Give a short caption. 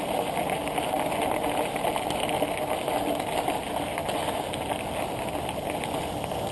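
Bicycle tyres rolling on a loose gravel track.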